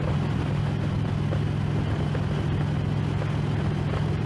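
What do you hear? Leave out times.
Harley-Davidson Road King's V-twin engine running steadily at highway cruising speed, mixed with heavy wind rush on the microphone.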